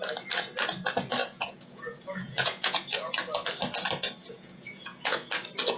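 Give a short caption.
A tarot deck shuffled by hand: quick runs of card clicks in several bursts with short pauses between them.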